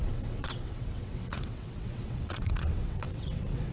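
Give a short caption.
American robin's bill striking a plastic dish as it picks out dried mealworms: a handful of sharp, irregular clicks.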